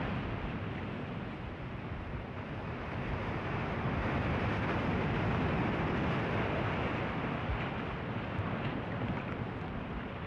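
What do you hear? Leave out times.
Ocean surf.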